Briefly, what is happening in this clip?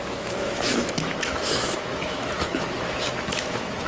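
Eating by hand: chewing, with soft squishes and scattered light clicks of fingers mixing rice and curry on a steel plate.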